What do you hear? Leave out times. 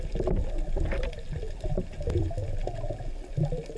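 Underwater sound picked up through an action camera's waterproof housing.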